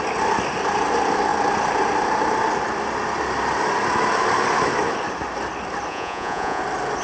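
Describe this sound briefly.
Go-kart engine heard onboard, its pitch rising and falling as the kart speeds up and slows through the lap.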